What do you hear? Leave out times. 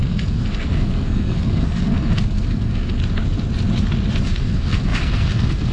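Steady wind rumble on a moving bike-mounted microphone, over a dense crackle of 1990s mountain-bike tyres rolling on a gravel trail strewn with dry fallen leaves.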